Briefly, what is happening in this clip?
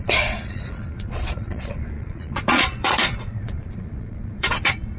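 Water pouring from a glass jug into an aluminium cooking pot.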